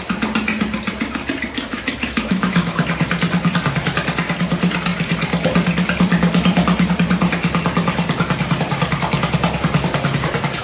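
Electric motor spinning a 3D-printed sweepback propeller through a magnetic gear, running with a steady hum that grows stronger about two and a half seconds in. The blade tips break the surface and churn and splash the water, which reduces the propeller's efficiency.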